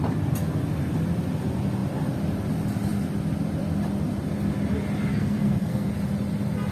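Steady low engine-like hum with a couple of faint clicks.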